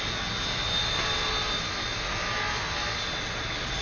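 Steady whooshing hiss of room noise with a few faint high steady tones, unchanging throughout.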